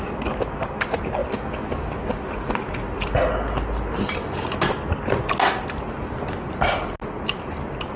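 Close-miked chewing and eating of offal stew, with scattered sharp clicks and knocks of chopsticks and a spoon against the pan; the loudest click comes a little past halfway.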